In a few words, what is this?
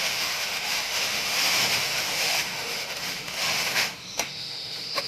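plastic bag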